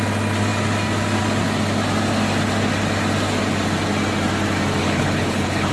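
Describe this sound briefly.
Mahindra B 275 DI tractor's three-cylinder diesel engine running steadily on the road, heard from on board the tractor.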